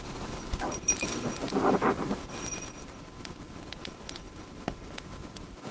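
Sparse light clicks, ticks and soft rustles of fingers handling a small glass vessel, with two sharper ticks about three and a half and four and a half seconds in.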